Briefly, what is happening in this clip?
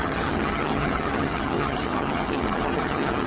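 Tractor-drawn trailer loaded with sunflower seeds being hauled slowly, the engine running steadily under a constant high hiss and rattle.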